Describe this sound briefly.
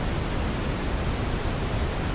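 Pink noise speaker-test signal, a steady even hiss, played alternately through the left and right stereo channels to check speaker wiring.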